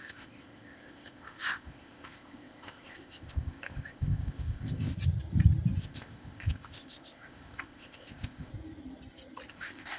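A kitchen knife cutting raw yam into chunks over a basin of water: faint scattered cuts and clicks, with a low rumble from about three and a half to six and a half seconds in.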